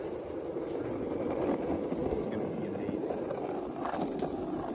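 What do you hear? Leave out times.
Longboard wheels rolling on asphalt: a steady rumble.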